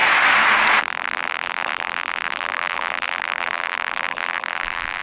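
Audience applauding, steady at first and then fading away over the last few seconds.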